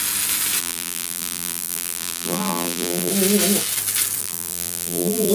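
High-voltage corona discharge from the thin emitter wire of a home-built ion lifter running at about 100,000 volts: a steady hiss with a low hum underneath as the lifter hovers.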